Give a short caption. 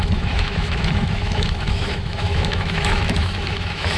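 Gravel bicycle clattering over a rough, rocky two-track, with many small knocks and rattles from the bike and stones, under steady wind rumble on the microphone.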